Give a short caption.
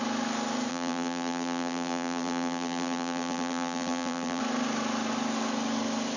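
Version 16 combined rice mill running under load, driven by its 3 HP electric motor: a steady mechanical hum over an even hiss as milled rice streams out of the outlet.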